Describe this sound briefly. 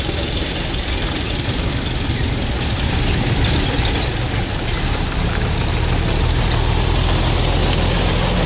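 Road traffic of trucks, cars and motorcycles passing slowly over a rough road, a continuous engine rumble with tyre noise.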